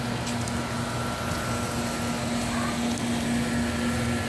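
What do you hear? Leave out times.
A steady low hum over a wash of background noise.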